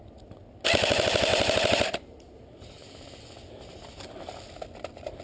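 Airsoft rifle firing one full-auto burst lasting about a second, a rapid even stream of about fifteen shots a second, about half a second in.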